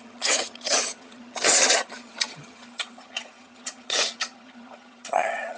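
Someone eating boiled samgyetang chicken off the bone: a run of short, sharp wet chewing, lip-smacking and slurping noises at irregular intervals, the longest about one and a half seconds in.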